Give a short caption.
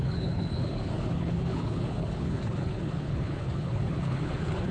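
Steady low rumble of street traffic with engines running.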